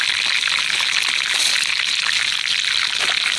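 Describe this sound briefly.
Flour-coated whole bluegill frying in hot vegetable oil and butter in a cast-iron skillet.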